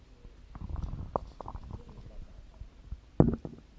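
Scattered low knocks and rustles, the loudest knock about three and a half seconds in.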